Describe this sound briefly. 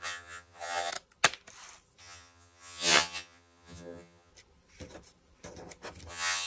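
Scissors snipping through a paper pocket to trim it down, with sharp snips early on.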